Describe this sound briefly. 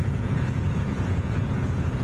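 Steady drone of a car on the move: road and engine noise with a low rumble, holding an even level without change.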